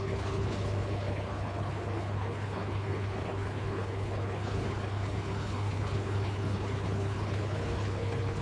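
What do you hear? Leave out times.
Steady low hum under an even fan-like hiss: room tone, with faint thin tones that come and go.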